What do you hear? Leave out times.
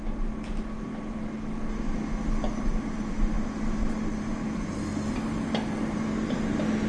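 Diesel engine of a Tigercat 234 knuckleboom log loader running steadily under load while it swings pine logs onto a log truck, with scattered knocks and clatter of logs against one another and the trailer.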